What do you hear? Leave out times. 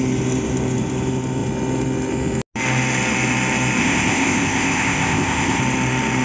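Small outboard motor running steadily as it pushes a boat along, with a low, even engine drone over a rushing hiss.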